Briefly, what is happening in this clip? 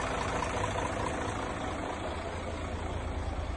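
Mercedes-Benz Actros heavy truck's diesel engine idling steadily with a low hum.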